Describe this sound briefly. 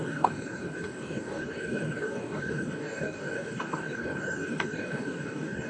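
Chicken pieces cooking in a pan in soy sauce and vinegar, a steady sizzling hiss, with a few light knocks of a wooden spatula against the pan.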